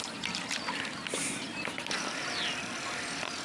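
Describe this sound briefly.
A flock of waterfowl calling.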